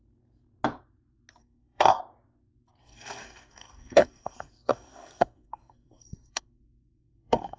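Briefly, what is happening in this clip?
Kitchen handling noises: a bowl and other things knocked and set down on a countertop, giving a series of sharp knocks and clunks with some rustling between them. A faint steady hum runs underneath.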